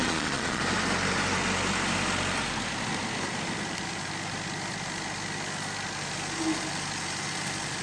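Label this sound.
garden tractor engine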